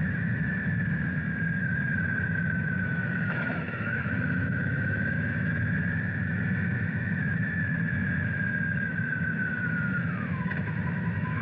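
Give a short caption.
Honda Africa Twin CRF1000's parallel-twin engine running under way, a steady whine that drifts slowly in pitch.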